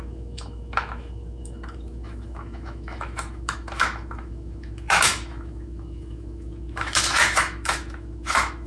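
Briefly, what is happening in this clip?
Plastic Dog Brick puzzle feeder clicking and clattering as a puppy noses its sliding blocks and lift-off lids for kibble, along with chewing. The clicks come scattered.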